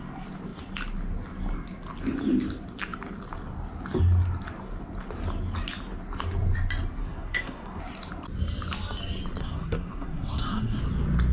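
Close-up chewing of steamed chicken momos, with many short wet clicks from mouths and food. It grows louder near the end.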